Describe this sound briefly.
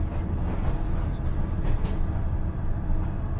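KiHa 110 diesel railcar with its Cummins engine, heard from inside the car while running.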